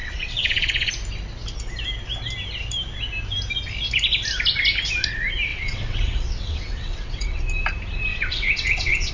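Small birds chirping in the background: many short, high, twittering chirps over a low steady hum.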